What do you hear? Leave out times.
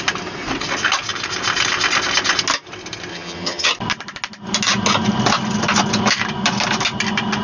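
Rapid, uneven clicking and clattering of tools working on a small ATV's chassis as parts are taken off.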